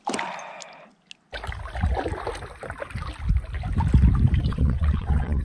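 Kayak paddle strokes through lake water, with wind rumbling on the microphone, starting about one and a half seconds in.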